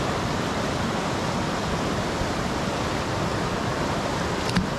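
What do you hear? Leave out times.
Steady rush of a mountain trout creek running high and fast in flood, water pouring over a rocky riffle.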